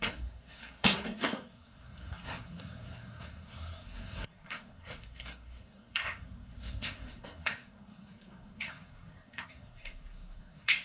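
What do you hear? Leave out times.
Metal hand tools clicking and knocking on a city bicycle's rear frame in a workshop repair stand while a kickstand is being fitted: irregular sharp clicks, some in quick runs.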